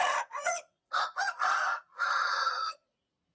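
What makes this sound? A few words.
rooster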